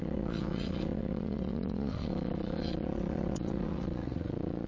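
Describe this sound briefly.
Beta 350 Race Edition four-stroke single-cylinder dirt bike engine heard close from the rider's helmet, lugging at low revs through tight single track, its pitch rising and falling with the throttle. Short clacks and scrapes from the bike over the rough trail come and go throughout.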